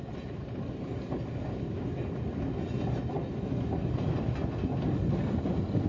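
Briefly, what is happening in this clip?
L&YR Class 27 0-6-0 steam locomotive No. 52322 and its train running along the line.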